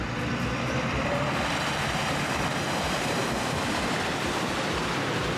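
A New Holland T7.230 tractor and its Dangreville manure spreader driving through a deep puddle, the engine running under a loud rush of water as the tyres splash and spray through it. The splashing swells about half a second in and stays heavy for several seconds.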